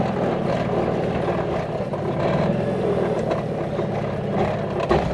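Small car's engine running, heard from inside the cabin as the car drives over a sandy dune track, with road and body noise and a few knocks near the end.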